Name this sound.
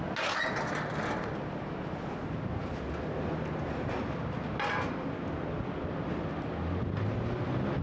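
traffic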